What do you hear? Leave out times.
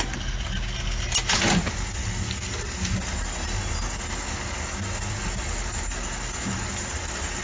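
Old jukebox's automatic record-changing mechanism at work.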